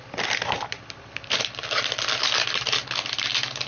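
Hands handling stationery: crinkling and rustling with small clicks, in two spells, the longer one in the middle. A steady low hum runs underneath.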